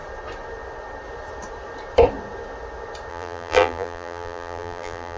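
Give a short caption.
Wood fire burning down to glowing coals in a closed Kuma wood stove.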